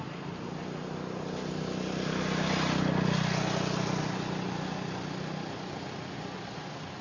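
A motor vehicle passing by: its engine hum grows louder to a peak about two and a half seconds in, then fades as the pitch drops slightly.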